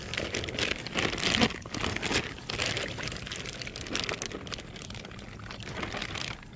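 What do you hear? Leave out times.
Water splashing and pattering as a plastic bag of golden shiners is tipped out into the shallow edge of a pond, with the bag crinkling.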